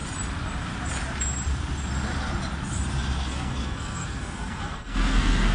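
Road traffic with vans and cars passing close, a steady rumble of engines and tyres. About four and a half seconds in it breaks off and comes back as a louder, lower engine rumble.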